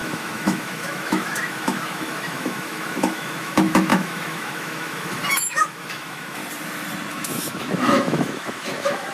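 Irregular knocks and thuds from tools on a tractor tyre and its steel rim as the tyre is levered and hammered onto the wheel. A steady workshop hum runs beneath.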